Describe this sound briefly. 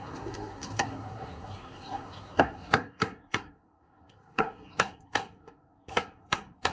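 Hammer tapping on a tool held against a seized cast-iron brake caliper from a 1992 Toyota pickup, working to free a stuck piston.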